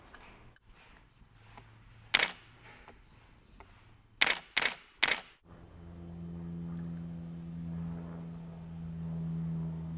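Camera shutter clicks: one sharp click, then three more in quick succession a couple of seconds later. After about six seconds a low, steady hum takes over.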